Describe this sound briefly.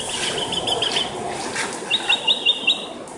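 Bird chirping.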